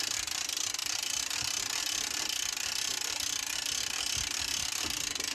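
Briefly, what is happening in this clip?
Hand-cranked boat trailer winch being wound, its ratchet pawl clicking rapidly and steadily as the strap hauls the boat up onto the trailer rollers.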